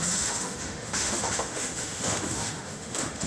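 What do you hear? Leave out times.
Freight train of covered boxcars rolling past: a continuous rumble of steel wheels on the rails, broken by irregular sharp clicks and clanks.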